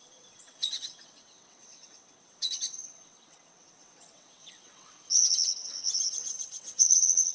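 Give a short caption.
Woodpeckers calling at a nest hole.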